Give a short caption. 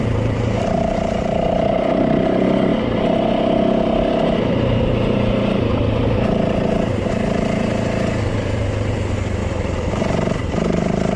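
Yamaha 450 dirt bike's single-cylinder four-stroke engine running while riding along a dirt trail.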